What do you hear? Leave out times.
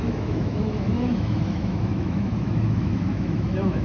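Steady outdoor ambience: a low rumble and hiss throughout, with a few faint, distant voices now and then.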